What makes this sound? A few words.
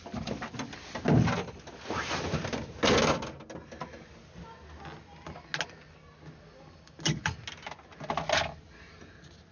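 vehicle interior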